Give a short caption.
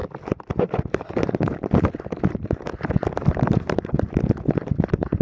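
Handling noise from a phone held in the hand while the holder moves about: a dense, irregular stream of knocks, scrapes and rustles right on the microphone.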